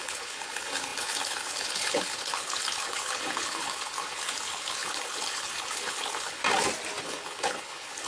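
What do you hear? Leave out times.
Hand dishwashing: a thin stream of tap water runs steadily into a plastic basin while soapy ceramic plates and plastic bowls are scrubbed. Now and then comes a sharp clink or knock as dishes are set down against each other.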